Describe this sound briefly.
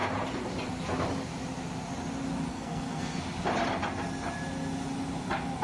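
Volvo EC210D excavator's diesel engine running steadily.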